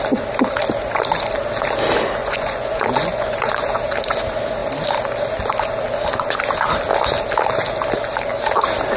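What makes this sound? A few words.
dog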